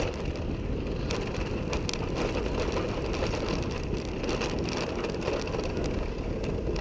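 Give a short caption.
Loud, continuous rumble of a Vekoma Swinging Turns suspended coaster train running along its track, heard from on board, with a constant clatter of small knocks and wind buffeting the microphone.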